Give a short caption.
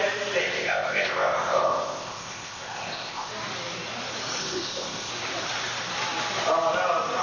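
A man talking over a PA in a large, echoing hall, with the high whine and tyre noise of 1/10-scale 2WD electric buggies with 17.5-turn brushless motors racing on the dirt underneath.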